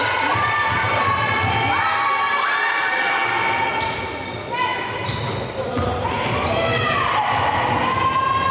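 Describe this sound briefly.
Basketball being dribbled and bouncing on a gym floor during a girls' game, with players and spectators shouting and calling out in a large indoor hall.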